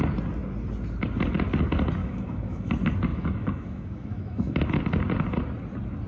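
Fireworks display going off: clusters of rapid bangs and crackles, arriving in about five waves a second or two apart.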